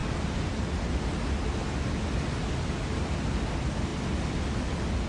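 Large waterfall: a loud, steady rush of falling water, dropping away sharply just before the end.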